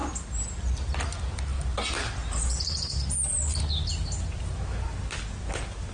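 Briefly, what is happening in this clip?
Small birds chirping in short, repeated high phrases, with scattered light clicks of a knife cutting onion and garlic held in the hand, over a steady low rumble.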